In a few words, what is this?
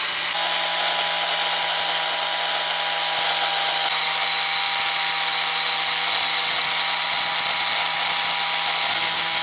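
angle grinder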